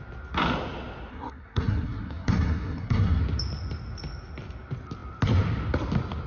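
Basketball bouncing on a hardwood court, several irregular thumps with an echoing tail in a large empty arena, with a few short high sneaker squeaks in the middle.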